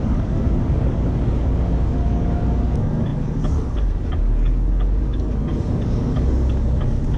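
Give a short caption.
Renault Trucks T-range cab interior while driving: steady diesel engine rumble and road noise.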